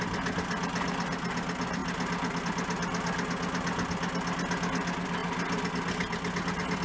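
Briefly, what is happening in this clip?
1964 Deutz D15 tractor's single-cylinder air-cooled diesel engine running as the tractor is put in gear and driven off, heard from the driver's seat.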